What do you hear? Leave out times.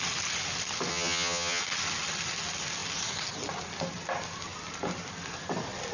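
Chopped onion sizzling in hot cooking oil in a frying pan, being fried toward golden brown.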